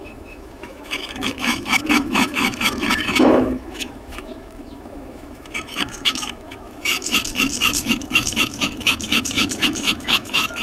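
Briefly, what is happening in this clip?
Small knife blade scraping the edge of a dry red clay ring, quick rasping strokes that crumble it to powder.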